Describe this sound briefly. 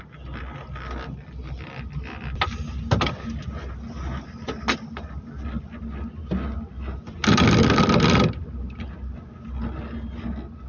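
Ropeway cable car cabin in motion.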